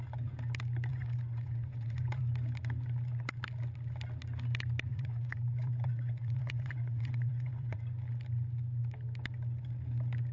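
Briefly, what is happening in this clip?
Ferry engines running with a steady low drone, heard through a waterproof camera housing, with scattered small ticks.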